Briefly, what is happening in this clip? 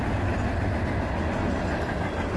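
Freight cars rolling past close by: a steady rumble of steel wheels on the rails with a rapid clickety-clack.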